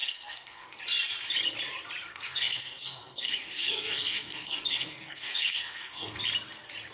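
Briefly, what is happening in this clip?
Female budgerigar chattering and warbling: a fast stream of chirps and squeaks.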